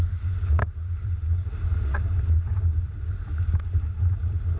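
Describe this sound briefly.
Windsurfer planing across choppy water, heard through a rig-mounted camera's microphone: a steady low rumble of wind buffeting the microphone.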